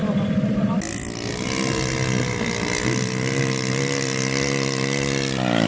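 Small ATV engine running at a steady speed, its pitch falling near the end.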